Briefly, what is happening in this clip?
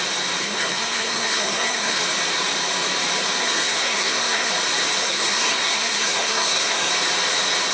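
Heavy downpour: a steady hiss of rain.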